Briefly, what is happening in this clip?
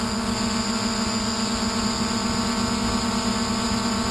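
Electric motors and propellers of a DJI hexacopter in steady flight, picked up by a camera mounted on the craft: a loud, even drone with a high whine over it.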